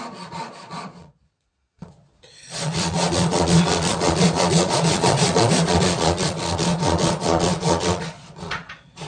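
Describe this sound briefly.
Handsaw cutting across a beech mallet-handle blank, sawing the tenon shoulders with fast, even strokes.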